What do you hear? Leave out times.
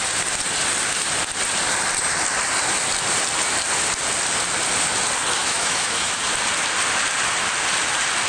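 Many powerlooms running together in a weaving shed: a loud, dense, unbroken clatter of the looms' sleys and reeds beating up the weft.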